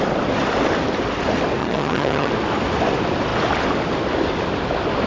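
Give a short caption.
River rapids rushing over a shallow rock ledge: a loud, steady rush of white water.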